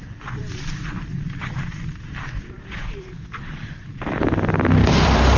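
A motor vehicle's engine runs steadily as it comes along a snowy track. About four seconds in, a much louder rushing noise rises and holds for about two seconds.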